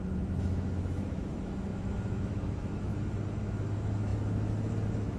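A vehicle engine running steadily with a low hum; its deepest tone drops away about five seconds in.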